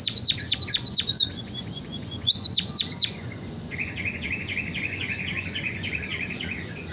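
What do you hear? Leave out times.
White-headed munia (emprit kaji) singing.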